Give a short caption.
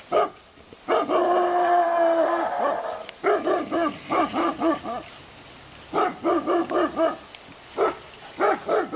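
Ten-month-old Jämthund (Swedish elkhound) barking at a bear, baying it as a hunting dog does.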